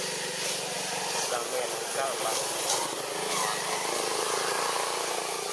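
Background voices of people talking over a steady low motor hum; the hum drops away for about a second and a half in the middle, then returns.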